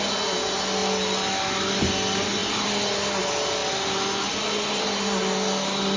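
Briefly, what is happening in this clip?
Upright vacuum cleaner running steadily as it is pushed over carpet, its motor hum wavering slightly in pitch as the head moves. One short click late on.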